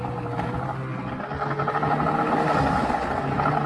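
Snowmobile's 850 E-TEC two-stroke engine running under throttle, a steady drone over track and ride noise that gets a little louder in the middle.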